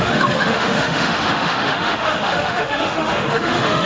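Studio audience laughing, a steady sustained wave of crowd laughter.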